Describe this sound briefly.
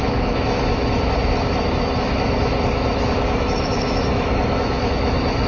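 Outdoor ambience: a steady low rumble under a faint high, even hiss.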